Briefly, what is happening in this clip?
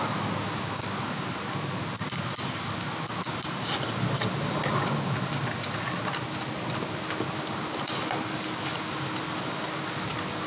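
A hex screwdriver driving small screws into the plastic rear-wing mount of a 1:8 RC buggy.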